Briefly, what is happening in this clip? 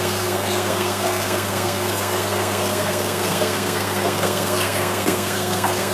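Marine aquarium filtration system running: water trickling through the sump under a steady low hum from its pumps, with a few faint ticks.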